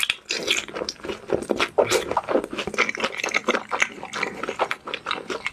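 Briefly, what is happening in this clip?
Close-miked mukbang eating sounds: wet chewing, smacking and crackling as a mouthful of sauced fried chicken is chewed. There are many quick, irregular clicks throughout.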